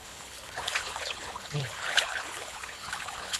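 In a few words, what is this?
wading water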